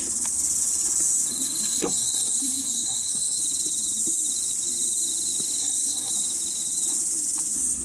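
Insects trilling in the background: a high, steady shrill that swells and fades roughly once a second, with a faint thin whine through the middle and a single sharp click about two seconds in.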